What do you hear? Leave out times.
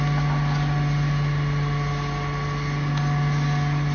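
A heavy vehicle's engine idling.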